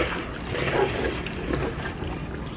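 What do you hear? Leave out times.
A person chewing sauced fried chicken close to the microphone: irregular small smacks and clicks of mouth and teeth.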